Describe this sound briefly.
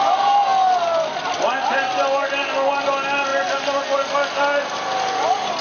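Dense crowd noise of spectators talking and calling out, mixed with the engines of motorhomes running in a demolition derby arena, all at a steady loud level.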